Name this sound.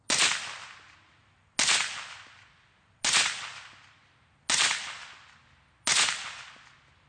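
suppressed rifle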